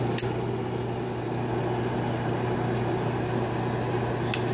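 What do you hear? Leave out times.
Steady low motor hum, with a few light clicks and taps.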